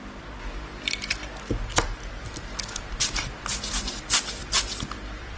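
Small sharp clicks and taps of a wristwatch and small watch-repair hand tools being handled on a work mat, a scattered run that thickens in the second half.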